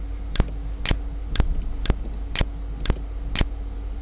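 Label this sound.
clicking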